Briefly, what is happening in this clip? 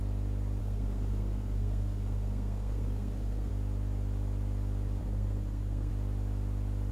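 Steady electrical mains hum with many evenly spaced overtones and a constant hiss, unchanging throughout: the background noise of the voice-over recording setup.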